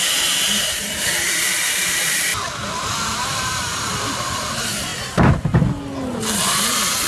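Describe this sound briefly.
Small corded handheld power tool grinding into a block of ice, a steady high whine whose pitch wavers as the bit bites and eases off. Loud thumps break in a few times.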